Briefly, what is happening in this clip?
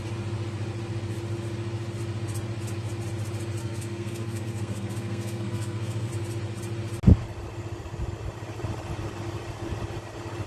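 A steady mechanical hum.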